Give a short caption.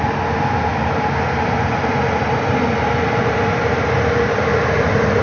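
Freight train rolling past.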